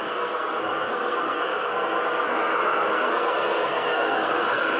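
Hornby HST model's DCC sound decoder playing a Paxman VP185 diesel engine sound through its small speaker, running steadily and growing a little louder as the train approaches.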